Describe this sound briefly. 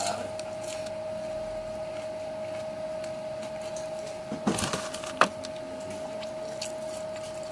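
A steady, single-pitched hum underneath scattered small clicks and knocks of a person eating by hand from a metal tray.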